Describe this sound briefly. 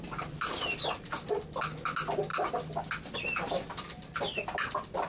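Roosters clucking in a coop over frequent short pecking taps on feed trays and dishes.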